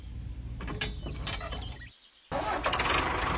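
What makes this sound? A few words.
tractor engine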